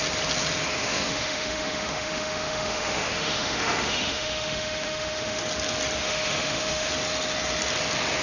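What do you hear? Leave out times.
Vacuum cleaner running continuously through a narrow nozzle on carpet: a steady motor whine under rushing air hiss. The hiss swells now and then as the nozzle is pushed through the pile and pulls up cereal and crumbs, with a few brief rattles of debris going up the nozzle.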